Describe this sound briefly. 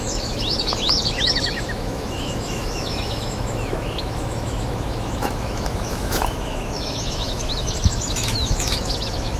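Songbirds chirping and trilling in several quick bouts over a faint, steady low rumble of outdoor background noise.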